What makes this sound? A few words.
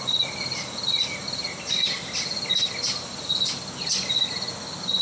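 insect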